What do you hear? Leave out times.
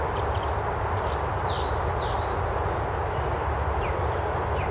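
Small songbirds singing and calling: many short, high chirps, most sliding downward, scattered throughout.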